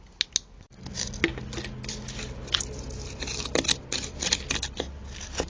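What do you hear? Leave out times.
A metal blade scraping and picking at wet clay and grit around an embedded stone: a run of small scrapes, clicks and crunches.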